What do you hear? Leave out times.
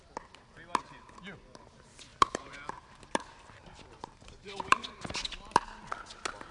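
Pickleball paddles striking a hard plastic ball in doubles rallies.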